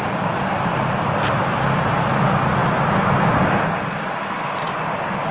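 Boeing 757-200 jet engines running, a steady rushing noise with a low rumble beneath, growing slightly louder until about three and a half seconds in and then easing a little as the airliner turns on the runway for takeoff.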